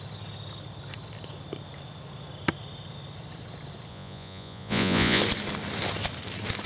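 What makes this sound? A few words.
footsteps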